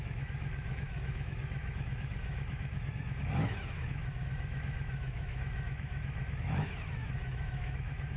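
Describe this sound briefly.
Low-compression Chevrolet 454 big-block V8 on an engine run stand, running through open headers.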